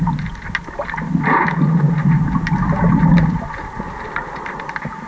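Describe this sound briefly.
Underwater sound picked up through a GoPro's waterproof housing as a swimmer moves through the water.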